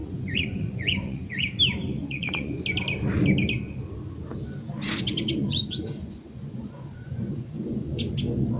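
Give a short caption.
Nightingale singing.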